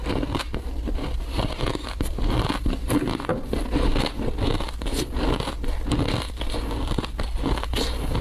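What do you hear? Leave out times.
Mouthfuls of shaved ice crunched and chewed close to a lapel microphone: a dense, irregular run of crisp crackling crunches.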